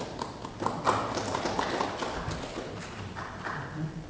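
A small audience applauding. The clapping swells about a second in and then thins out.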